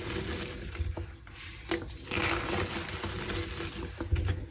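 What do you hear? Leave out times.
Crunchy slices of gym chalk being crushed.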